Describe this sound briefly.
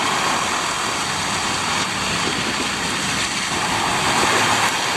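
Street traffic on a wet, slushy road: trucks, a city bus and cars driving past with engine noise and tyre hiss.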